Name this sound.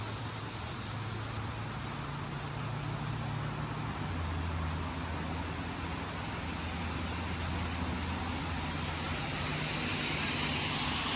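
waterfall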